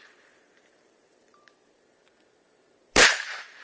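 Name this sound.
rifle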